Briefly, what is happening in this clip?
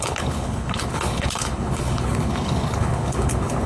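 A half-Siamese cat purring steadily while being stroked, close to the microphone, with scattered soft clicks and rustles over the purr.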